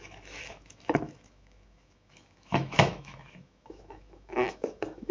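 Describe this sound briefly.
Hands unpacking a tablet box: plastic wrap and bags rustling and crinkling, with knocks from the cardboard box and its insert. The sound comes in irregular bursts with short pauses and a few sharp knocks.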